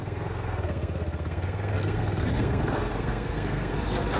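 Motorcycle engine running at low speed with a steady low drone, the bike rolling along a rough dirt track.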